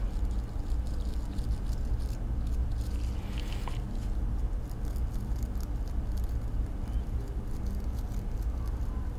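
Small brass wire brush scrubbed lightly across a nickel-plated hotend heater block, making soft, irregular scratchy strokes as it clears off leftover paste. A low steady hum sits underneath.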